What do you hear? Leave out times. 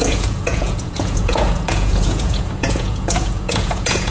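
Wooden spatula stirring raw lamb liver pieces in a stainless steel colander, with irregular scrapes and clicks against the metal.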